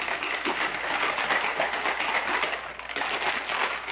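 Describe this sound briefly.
Teal plastic BlenderBottle shaker of water shaken hard.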